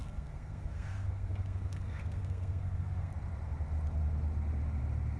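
A steady low hum with a few faint clicks, between stretches of narration.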